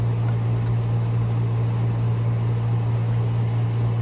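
Air conditioner running: a steady low hum under an even hiss of air noise.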